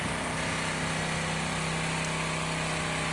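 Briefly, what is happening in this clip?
Small gasoline engine of a pressure washer running steadily at a constant speed.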